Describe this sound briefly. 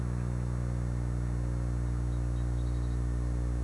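Steady electrical mains hum, a buzz with many even overtones over tape hiss, on the sound track of an old VHS tape.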